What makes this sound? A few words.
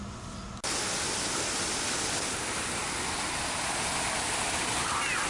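waterfall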